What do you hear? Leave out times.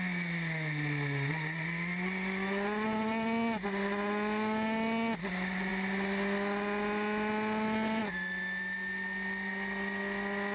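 Historic Formula 3 racing car's engine, heard onboard at racing speed: the pitch climbs under full throttle and drops back in steps at each upshift, with quick throttle blips on downshifts under braking, falling pitch into slow corners.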